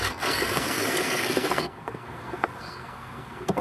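Cordless driver with a Phillips bit running for about two seconds as it backs out a screw, then stopping abruptly. A few light clicks of plastic parts being handled near the end.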